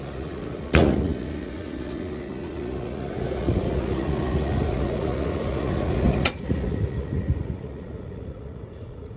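York rooftop HVAC unit running with a steady rumble, broken by two sharp clacks, one about half a second in and another about six seconds in. After the second clack the running noise gradually dies down.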